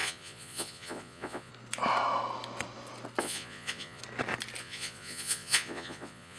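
Handling noise from unplugging a laptop's display cable from the back of its LED panel: scattered small clicks and ticks of fingers on the connector and tape, with a longer crinkle of plastic film about two seconds in.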